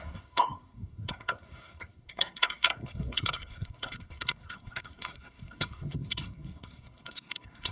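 Hand tools on steel hydraulic fittings and a remote valve body: an irregular run of sharp metallic clicks and clinks, each with a short ring, coming thick and fast in the middle.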